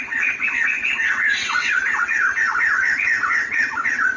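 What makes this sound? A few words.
animal call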